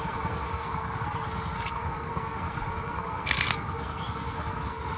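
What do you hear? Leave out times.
Steady drone of a small engine running at a constant speed, with an even hum over a low rumble.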